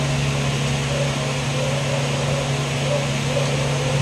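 Electric fan running with a steady low hum and whir.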